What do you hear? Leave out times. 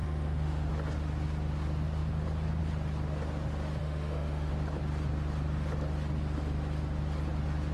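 Outboard motor running at a steady speed, a constant low drone, with wind and water noise rushing past.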